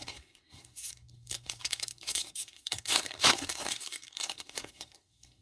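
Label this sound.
foil wrapper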